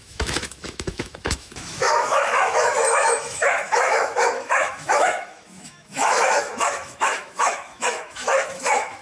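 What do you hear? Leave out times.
Dogs barking back and forth.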